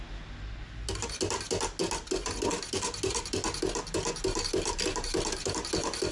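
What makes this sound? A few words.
whisking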